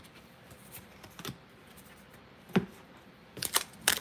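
Pokémon trading cards and a foil booster pack being handled on a desk: soft taps and rustles, a knock about three seconds in, then crinkling of the foil pack as it is picked up near the end.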